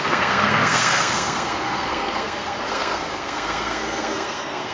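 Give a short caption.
Tatra 813 8x8 trial truck's diesel engine running and revving as it works through mud, with short sharp hisses of compressed air from its air brakes several times.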